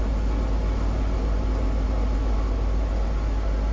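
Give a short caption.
Steady travelling noise from a moving road vehicle: heavy wind rumble on the microphone with a whine of several tones that slowly rise and fall in pitch.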